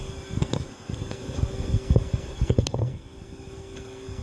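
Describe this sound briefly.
Steady hum with a constant tone from a powered-up CNC lathe and its fans and drives, with scattered sharp clicks and knocks from handling close to the microphone.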